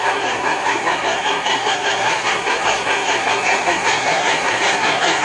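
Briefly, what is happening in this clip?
Sound system of an HO-scale MTH Challenger model steam locomotive.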